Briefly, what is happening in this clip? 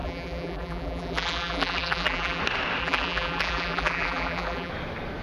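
Table tennis balls being struck and bouncing: scattered sharp clicks over steady hall noise.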